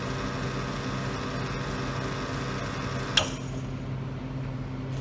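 Commercial espresso machine's pump running with a steady hum as a shot pours, then switched off with a sharp click a little under three and a half seconds in, ending the extraction; a lower hum carries on afterwards.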